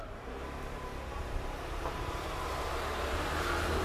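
A road vehicle's engine running on the street, a steady low hum that grows gradually louder as it approaches.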